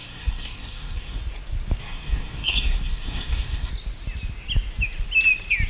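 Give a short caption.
Birds chirping and singing in quick, repeated downward-sliding notes over a steady high-pitched drone.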